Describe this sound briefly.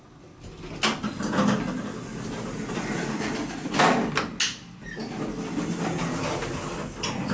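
Traction elevator's automatic sliding doors closing after a call button is pressed.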